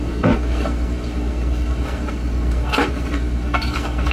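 Small cardboard box being handled: two sharp clicks of the card, about half a second in and about three seconds in, then a few faint ticks near the end, over a low steady hum.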